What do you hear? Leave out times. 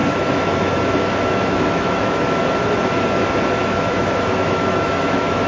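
Steady background hiss and hum with a thin, unchanging whine over it; nothing starts or stops.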